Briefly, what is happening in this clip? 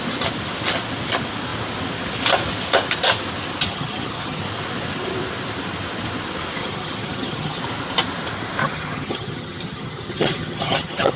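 Stone-masonry work.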